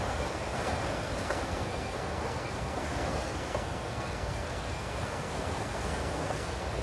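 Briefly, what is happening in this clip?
Freight train of autorack cars rolling by: a steady low rumble with wheels clacking over the rail joints.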